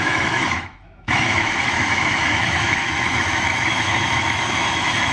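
Electric food chopper running. It stops for about half a second around the one-second mark, then starts again and runs steadily, chopping the pide filling.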